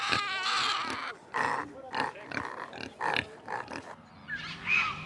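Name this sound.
pig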